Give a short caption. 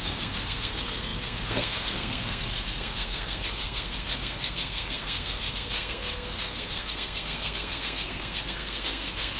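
Hands rubbing and kneading through hair and over the scalp in an Indian head massage: a steady run of soft rustling, scratchy strokes close to the microphone, coming in quick rhythmic pulses.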